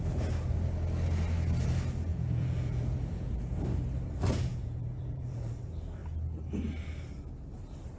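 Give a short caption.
Karate kata movements: sharp swishing snaps of a cotton karate gi on strikes and bare feet on foam mats.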